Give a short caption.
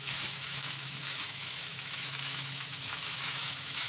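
Rice sizzling as it is stir-fried in a wok over a gas flame, with a wooden spatula scraping and knocking against the pan many times as it turns the rice.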